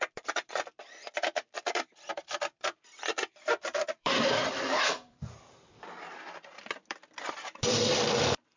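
Scratching and scraping against foam backer board, a dense run of short irregular clicks. Then a power drill spins twice, briefly, driving screws with washers into the board: once about halfway through and again near the end, the second time with a steady motor tone.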